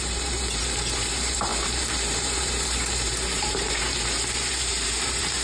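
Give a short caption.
Sliced red onions frying in oil in a stainless steel pot, sizzling steadily while a wooden spatula scrapes and stirs them.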